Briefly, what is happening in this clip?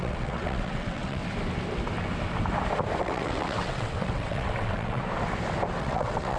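Ford F-150 pickup engine running with a steady low hum as the truck crawls along a muddy track.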